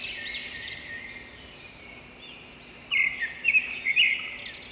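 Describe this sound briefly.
Songbirds calling.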